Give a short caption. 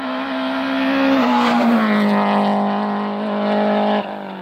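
BMW E36 rally car engine at full throttle, approaching and passing close by.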